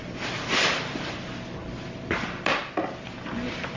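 Pages of a cookbook being turned, a few soft papery swishes, with one sharp knock a little past halfway as the book is handled.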